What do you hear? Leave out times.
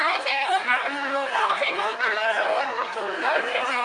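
Crowd chatter: many people talking at once.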